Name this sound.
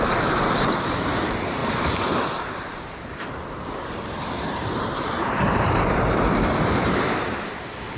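ocean waves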